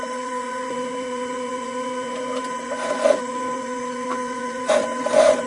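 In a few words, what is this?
sewing machine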